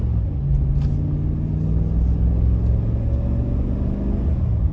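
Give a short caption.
A 2012 Chevrolet Silverado Z71's engine, heard from inside the cab, accelerating the truck from a standstill through its automatic transmission.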